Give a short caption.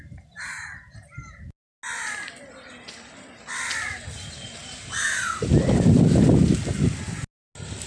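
Crows cawing several times, harsh calls that fall in pitch, over outdoor background noise.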